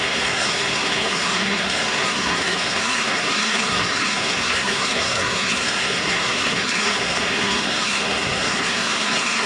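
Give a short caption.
Milling machine spindle running steadily while an 8 mm slot drill cuts a slot through 3 mm mild steel bar: a continuous, even machining noise.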